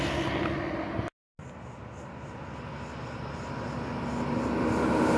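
Diesel tanker semi-truck passing close by and fading away, its engine and tyres dying down. After a brief cut of silence about a second in, a Volvo tanker truck approaches and grows steadily louder.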